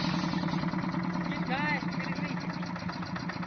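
Small single-cylinder diesel engine of a two-wheel hand tractor running steadily with a fast, even beat, working a flooded rice paddy. A brief high call rises and falls over it about one and a half seconds in.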